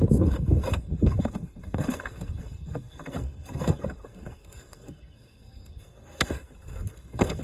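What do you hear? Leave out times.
Irregular knocks, clicks and scraping from hands working in a dirt hole around a metal hydrant pipe.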